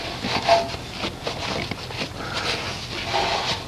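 Soft-bristled wheel brush scrubbing a soapy alloy wheel: faint, irregular swishing strokes as it works over the spokes and in between them toward the wheel barrel.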